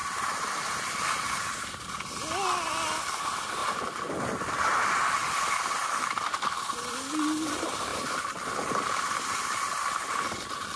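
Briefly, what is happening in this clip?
Steady rushing and scraping of edges sliding over firm spring snow during a fast downhill run, with wind rushing over the microphone.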